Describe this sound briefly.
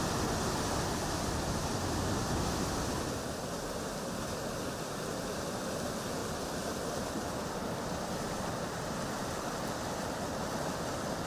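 Fast-flowing muddy floodwater rushing in a swollen river.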